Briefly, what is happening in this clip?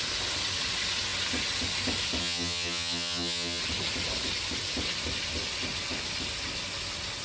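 Hot oil sizzling in a wok as doubanjiang (Sichuan chili bean paste) fries in it.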